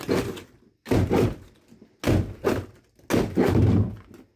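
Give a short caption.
Camper wall being demolished by hand with a long metal tool: dozens of irregular hard thunks as it strikes, with wood cracking and breaking apart and debris falling between blows.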